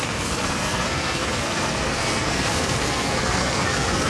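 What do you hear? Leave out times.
A boat engine drones steadily and loudly.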